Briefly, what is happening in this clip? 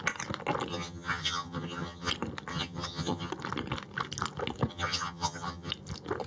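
Close-miked chewing of raw croaker sashimi: a dense run of small mouth clicks.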